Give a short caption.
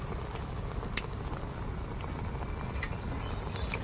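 Batter-coated taro stolon fritters deep-frying in hot oil.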